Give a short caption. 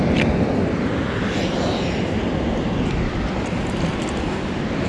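Wind buffeting the microphone of a head-mounted camera, a steady low rumble.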